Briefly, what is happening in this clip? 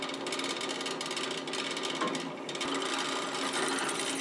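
Drill press running with its bit cutting a hole through metal clamped in a vise: a steady motor tone under dense cutting noise, starting abruptly a moment in.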